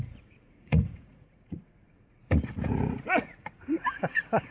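Wood being chopped out of a tree trunk: three sharp chops about a second apart. Then, about two and a half seconds in, a busier stretch of scuffling noise with short pitched calls.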